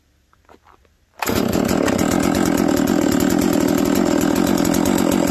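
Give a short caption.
Farmertec Holzfforma G660 two-stroke chainsaw restarting warm after its cold start.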